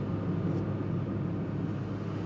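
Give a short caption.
Car driving at a steady speed, heard from inside the cabin: a constant engine drone over road and tyre noise.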